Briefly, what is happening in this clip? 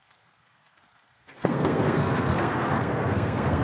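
Light rain.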